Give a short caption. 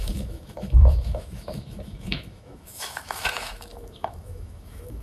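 Chopped vegetables rustling and pattering as they are tipped and scattered by hand from a wooden tray onto a large pan.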